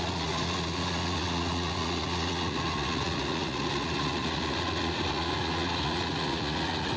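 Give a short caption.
Engine of a rice combine harvester running steadily at a constant pitch.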